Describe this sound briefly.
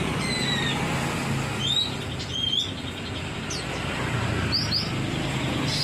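Many caged songbirds chirping and whistling, with short high calls overlapping throughout, over a steady low background rumble.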